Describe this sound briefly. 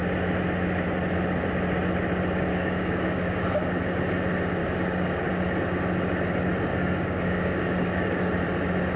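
Diesel engines of semi-trucks hauling cattle trailers running steadily at idle and low speed, a steady low hum.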